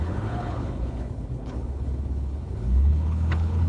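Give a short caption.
A car door shuts with a sharp knock.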